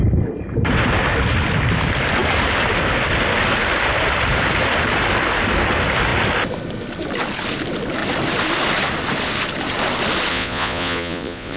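Open-sea sound of wind and choppy water: a low wind rumble on the microphone at first, then a steady rush of moving seawater, changing about six seconds in to rougher water with small sharp splashes.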